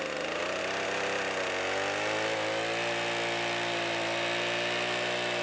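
Stihl two-stroke chainsaw running at high revs and cutting through an elm log; its engine note drops about one and a half seconds in, then holds steady.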